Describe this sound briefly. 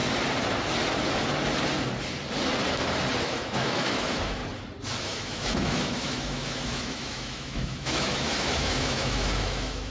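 Thin black plastic sheeting being gathered and crumpled by hand, a loud rustling crinkle that comes in several stretches with short pauses between them.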